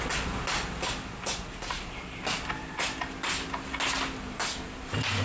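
A series of light, irregular clicks and taps, about one or two a second, with a faint steady hum from about the middle and a short low thump near the end.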